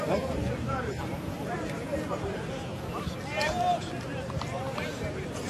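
Pitch-side rugby match ambience: a steady low background noise with faint, scattered shouts of distant voices from players and spectators.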